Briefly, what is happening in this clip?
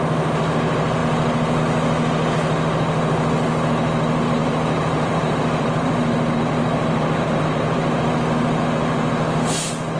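A fire engine's diesel engine running steadily at pumping speed, a constant hum under a thick hiss of water spraying from the hose lines.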